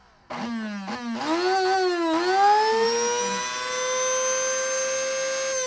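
Electric blade coffee grinder grinding coffee beans: the motor switches on suddenly about half a second in and dips in pitch several times, as if pulsed. It then settles into a steady high whine that climbs a little and levels off.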